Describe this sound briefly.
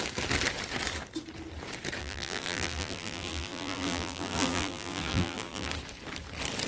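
Plastic bag of potting soil crinkling and rustling as it is handled and tipped, with soil spilling from it into a large glazed pot.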